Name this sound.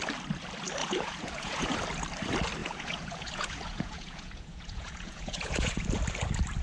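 fish splashing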